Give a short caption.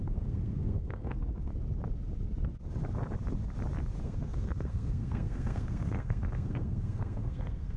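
Royal Enfield Classic 350's single-cylinder engine running steadily as the motorcycle rides along, with road and wind noise. The sound changes abruptly at several cuts.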